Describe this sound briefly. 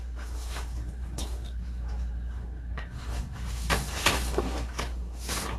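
Paper rustling and brushing as hands turn the pages of a handmade journal and handle its paper tags, in short soft strokes.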